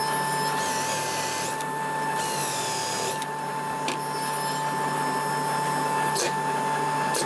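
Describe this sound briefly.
Bosch GSR 1440-Li cordless drill-driver and DeWalt DCF887 impact driver running in short bursts, drilling holes and driving screws into plywood, over a steady hum.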